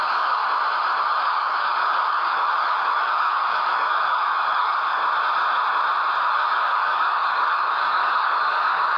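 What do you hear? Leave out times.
Steady, loud rushing hiss with faint whistling tones that drift slowly up and down in pitch.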